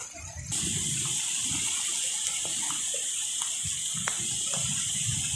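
Heavy rain falling in a steady hiss that suddenly grows much louder about half a second in, with gusting wind buffeting the microphone and a few sharp drop ticks.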